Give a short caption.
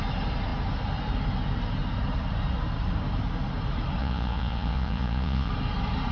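Distant air ambulance helicopter running its engines during start-up: a steady low rumble with a faint steady whine above it.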